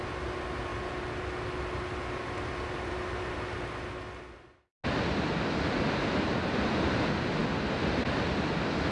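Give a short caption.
Steady rush of falling water.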